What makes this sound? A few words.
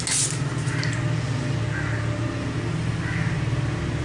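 spray bottle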